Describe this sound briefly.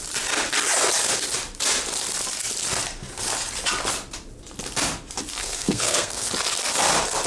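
Packing material of a mailed parcel being unwrapped and crumpled by hand: a long, almost unbroken crackling and crinkling with brief pauses.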